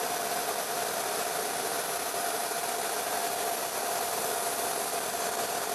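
ATC CNC router running with a steady mechanical hum and a thin, steady whine over it.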